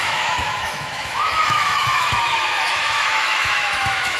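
Echoing gym noise: scattered dull thuds of volleyballs and feet on a hardwood court. About one and a half seconds in, a voice gives one long call that slides down in pitch over a couple of seconds.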